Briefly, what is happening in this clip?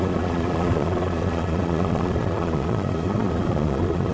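Turbine tour helicopter running on the ground at close range, with its main rotor turning: a loud, steady rotor and engine noise with a constant turbine whine.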